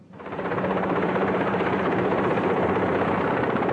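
Westland Wessex military helicopter running close by, its rotor beating fast and evenly; the sound fades in about a third of a second in and then holds steady.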